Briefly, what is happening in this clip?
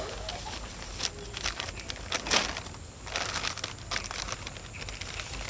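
Thin plastic bag crinkling and rustling as it is handled and tied around a fruit on a tree, in irregular short bursts.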